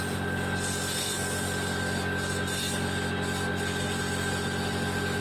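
Compressed air hissing steadily from an air blow gun, with a steady whistling tone, as it is blown into the cultivator engine's oil drain to force out the old, blackened engine oil.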